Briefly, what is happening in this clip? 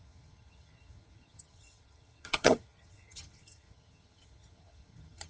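Small metal jewellery pliers and copper wire being handled.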